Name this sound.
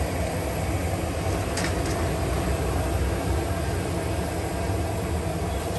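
machine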